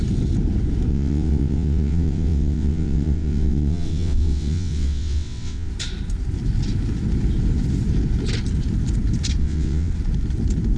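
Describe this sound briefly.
Steady low rumble of wind buffeting an action camera's microphone on a moving bicycle.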